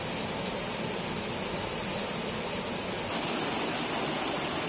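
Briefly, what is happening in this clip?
Small forest waterfall pouring into a rocky pool.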